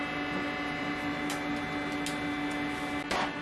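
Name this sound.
spatula chopping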